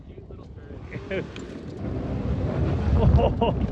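An all-wheel-drive Hyundai SUV driving hard over snow and dirt. Its engine and tyres grow louder as it comes up close and passes, loudest near the end, with wind buffeting the microphone.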